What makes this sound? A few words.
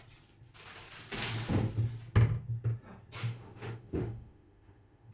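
food packaging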